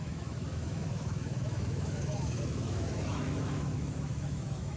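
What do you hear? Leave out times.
A motor vehicle passing.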